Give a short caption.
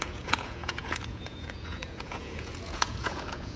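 Hands opening and handling a small paperboard box: scattered clicks, taps and light scraping of the cardboard, with a few sharper clicks spread through, over a steady low hum.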